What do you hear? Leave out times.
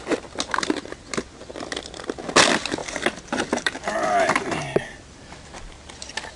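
Crinkling and rustling of plastic packaging being handled, with scattered clicks and taps of small parts.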